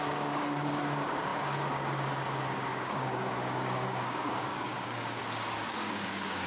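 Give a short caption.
Honda City's 1.5-litre i-VTEC four-cylinder engine, heard from inside the cabin, pulling hard uphill through a manual gearbox with no CVT whine.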